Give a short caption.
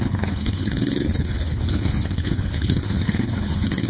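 A group of cruiser motorcycles riding slowly past at low revs, their engines running together.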